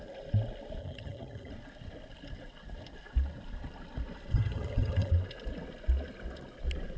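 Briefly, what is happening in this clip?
Underwater sound through an action camera's waterproof housing.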